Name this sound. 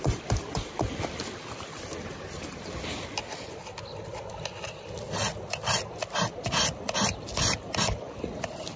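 knife carving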